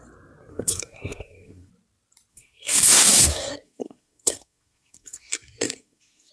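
Handling noise on a phone's microphone: scattered short clicks and taps, with one loud noisy burst lasting under a second about three seconds in.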